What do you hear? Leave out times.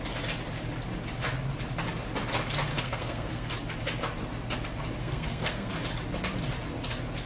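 Chewing and mouth sounds of someone eating close to the microphone.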